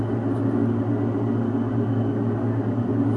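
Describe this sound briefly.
Steady low room hum or rumble, like ventilation noise.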